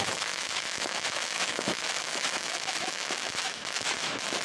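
Hand-held firework spraying sparks, a dense steady hiss of crackling pops that dips briefly near the end.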